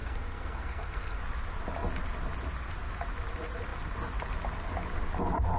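Underwater ambience picked up by the camera: faint, scattered crackling and clicking over a low rumble of water. About five seconds in, a steady hum joins and grows louder.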